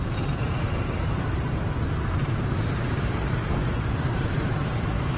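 Steady city street traffic noise heard from a moving vehicle: an even, low rumble of engines and tyres, with no single event standing out.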